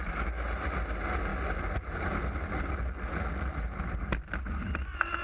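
Small RC aerobatic plane rolling on its wheels over asphalt: a rough rumble of the wheels and wind on the camera mounted beside them, with a couple of sharp clicks. Near the end the rolling rumble drops away and a steady whine from its electric motor is left.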